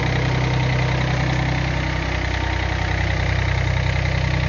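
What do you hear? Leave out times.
Yanmar F-7 compact tractor's diesel engine running steadily as the tractor is driven slowly.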